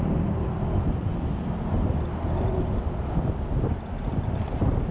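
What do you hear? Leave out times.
Wind buffeting a helmet- or bike-mounted action camera's microphone while riding an automatic scooter, with a low engine hum underneath.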